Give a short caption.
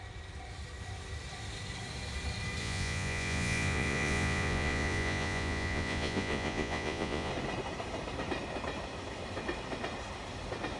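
Electric freight train passing close by a level crossing.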